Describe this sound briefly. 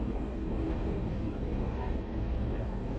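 Freight train rolling along the rails: a steady, loud, low rumble that goes on without let-up.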